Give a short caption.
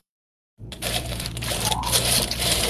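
Thin potato slices deep-frying in hot oil: a steady sizzle over a low hum, with one sharp click.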